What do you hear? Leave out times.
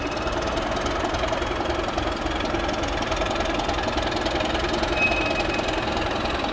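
Diesel engines of two class 752 locomotives running under load on an approaching freight train, unseen in the distance.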